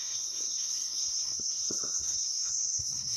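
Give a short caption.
Insects in the forest droning in a steady, high-pitched chorus, with faint scattered footsteps on dry leaf litter underneath.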